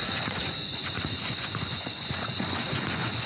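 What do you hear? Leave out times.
Night insect chorus of crickets and other insects: a steady high shrill tone with a fast pulsing trill above it. Footsteps crunch irregularly through dry leaves and undergrowth.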